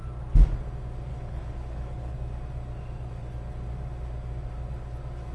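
Steady low hum, with one loud, sharp thump about half a second in.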